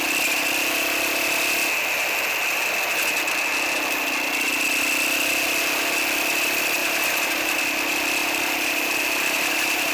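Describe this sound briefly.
Quad (ATV) engine running under way on a dirt track.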